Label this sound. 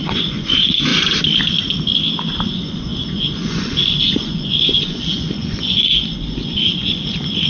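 insect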